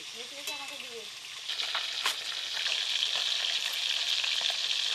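Pieces of fish sizzling as they fry in hot mustard oil in a wok, the sizzle growing louder about two seconds in. A faint voice is heard in the first second.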